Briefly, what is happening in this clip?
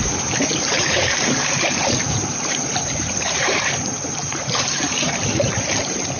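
Seawater sloshing and splashing among shoreline rocks close to the microphone, with irregular splashes and gurgles.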